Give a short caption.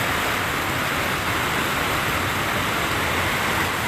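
Water pouring over a concrete river weir, a steady, loud rush.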